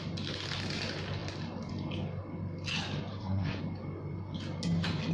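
Crisp crunching of a fried chicken spring roll (lumpia ayam) being bitten and chewed, with a few separate crunches and quieter chewing in between.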